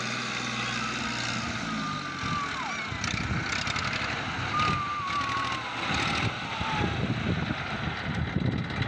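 Massey Ferguson 1035 DI tractor's three-cylinder diesel engine running steadily as the tractor drives across a field, growing a little louder as it comes closer.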